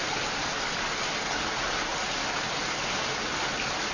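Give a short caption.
Steady rain.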